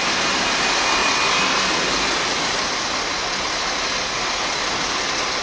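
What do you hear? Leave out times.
Diesel buses running through a bus terminus.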